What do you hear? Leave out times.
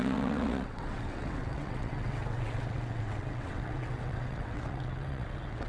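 A car engine running steadily, its hum shifting in pitch now and then.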